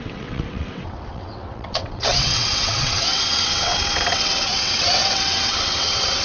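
DeWalt cordless drill/driver spinning a socket to back out the valve cover bolts. It starts with a click about one and a half seconds in and runs steadily after that, its pitch dipping briefly a few times.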